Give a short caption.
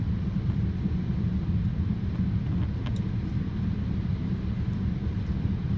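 Airliner cabin noise in flight: a steady low roar of the jet engines and rushing air, even throughout.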